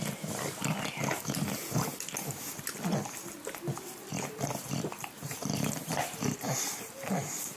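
A bulldog licking bare skin: faint, wet licking in quick, irregular strokes.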